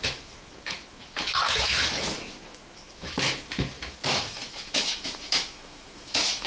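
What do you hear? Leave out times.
A carrion crow bathing in a plastic basin of water, dipping in and shaking itself, in several bouts of vigorous splashing and wing-flapping. Between the bouts come sharp taps and small splashes.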